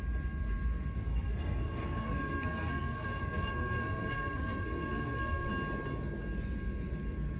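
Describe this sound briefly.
Freight train cars rolling through a grade crossing: a steady low rumble of wheels on rail.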